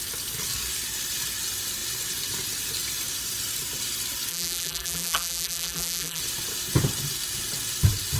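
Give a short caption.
Steady sizzling hiss of grits cooking in a stainless steel pan on a stove.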